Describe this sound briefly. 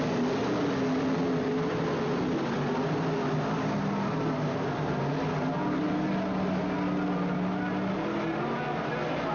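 A field of IMCA modified dirt-track race cars running on the oval, a steady loud engine noise whose pitch rises and falls as the cars go through the turns.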